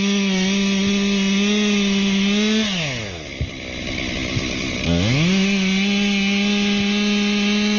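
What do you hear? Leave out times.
Two-stroke gas chainsaw cutting into a tree trunk at full throttle.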